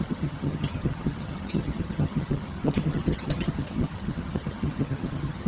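Plastic Lego parts clicking and knocking as a hand works the snow cannon on a Lego 60222 snow groomer, with a single click about half a second in and a quick run of clicks about two and a half seconds in, over a low steady rumble.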